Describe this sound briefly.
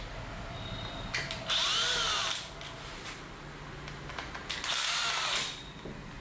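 Cordless drill-driver backing screws out of a plastic control-panel housing in four short runs, each motor whine rising and falling in pitch. Light clicks and handling noises come between the runs.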